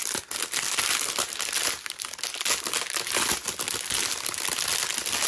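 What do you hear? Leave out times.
Clear plastic packaging of diamond painting drill bags crinkling as it is handled and turned over, a steady run of small crackles.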